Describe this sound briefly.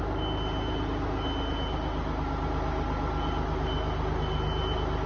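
Caterpillar 3406B inline-six diesel in a Peterbilt 359 idling through straight pipes on its first run after an engine swap.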